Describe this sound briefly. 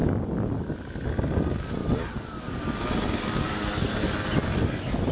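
Small moped engines running as mopeds ride past, under a rough low rumble.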